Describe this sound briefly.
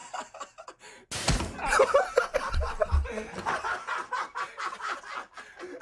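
Men laughing hard.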